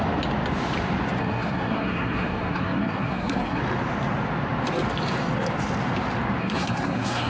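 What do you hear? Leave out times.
Scattered clicks, knocks and handling noise as gloved hands work a plastic electrical connector on an engine's cam cover to get it to clip in, over a steady background noise.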